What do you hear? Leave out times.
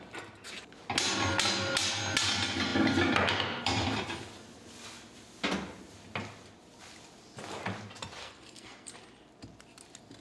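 Knocks, clanks and scrapes of a crucible and iron tools being handled, the crucible set down into a furnace.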